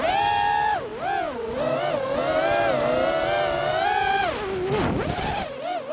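FPV racing quadcopter's brushless motors and propellers whining as heard from its onboard camera. The pitch rises and falls with the throttle through the turns. It dips sharply about four and a half seconds in before climbing again.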